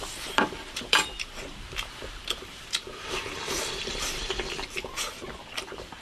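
Close-up mukbang eating sounds: chewing mouthfuls of soft fish slices and soup-soaked rice, with short clicks of chopsticks against a bowl and a stretch of wet, hissy slurping in the middle.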